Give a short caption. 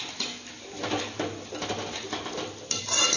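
Metal spatula stirring ragi vermicelli and grated coconut in a metal pan, scraping and clattering against the pan in irregular strokes.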